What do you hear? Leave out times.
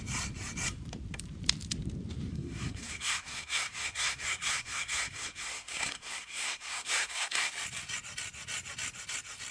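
Hand saw cutting through green alder poles in quick, even back-and-forth strokes.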